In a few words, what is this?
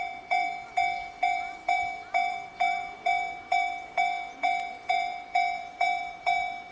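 crossing bell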